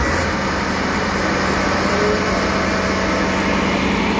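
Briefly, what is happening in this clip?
Diesel engine of a railway breakdown crane running steadily at close range, a constant low hum.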